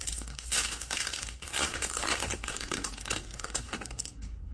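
Foil Yu-Gi-Oh booster pack wrapper being torn open and crinkled by hand: a run of sharp crackles that thins out near the end.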